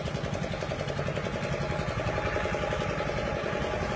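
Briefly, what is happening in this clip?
An engine running steadily with a rapid, even chugging.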